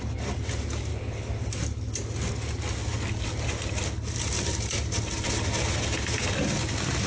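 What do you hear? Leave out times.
Plastic bag and flexible foil dryer duct crinkling and rustling as they are handled, with a few sharper knocks; a steady low hum underneath.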